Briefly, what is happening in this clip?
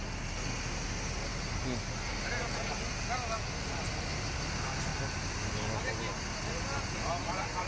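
Steady low rumble of idling diesel bus engines, with scattered voices of people talking in the background.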